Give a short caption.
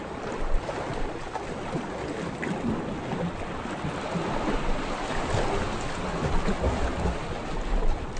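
Ocean waves.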